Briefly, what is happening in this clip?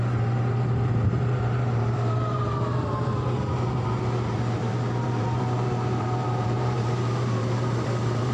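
Deep, steady drone of heavy diesel machinery from coal-loading work.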